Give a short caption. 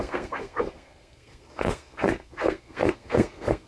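Border collie puppy's paws scratching and scrabbling at a fabric duvet as it digs: a quick run of scrapes, a short pause.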